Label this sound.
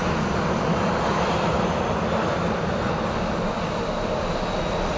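jet engine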